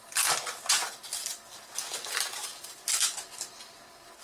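Small plastic zip-lock bags crinkling as hands handle them, in several short bursts, then quieter for the last second or so.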